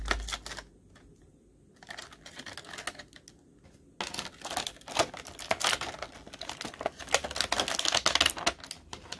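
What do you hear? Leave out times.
Hands working a clear plastic blister pack and its cardboard card.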